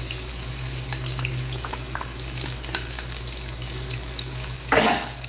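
Chopped red onions sizzling in hot oil in a frying pan just after being added, a steady hiss scattered with small pops, with a brief louder rush about four and a half seconds in.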